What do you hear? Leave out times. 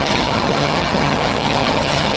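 A passenger train running at speed, heard from an open coach door. The wheels make a steady rumble and rush on the rails, with rapid clickety-clack from the rail joints.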